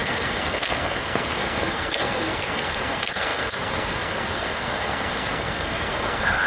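Light clicks and rattles of a steel tape measure and pencil being handled against wooden planks, half a dozen sharp ticks in the first half. Near the end a faint drawn-out call, a distant rooster crowing.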